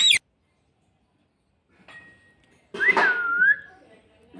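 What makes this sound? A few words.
parakeet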